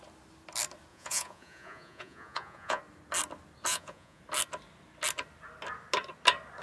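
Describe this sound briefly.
Socket ratchet clicking in short back-and-forth strokes as a nut is run down on the freshly refitted carburetor of a Honda HR215 lawnmower.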